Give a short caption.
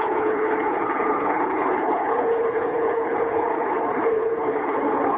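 Steady din of a roller derby arena crowd, many voices cheering and talking at once with no single voice standing out. The sound is thin, with no low end, as on an old kinescope television recording.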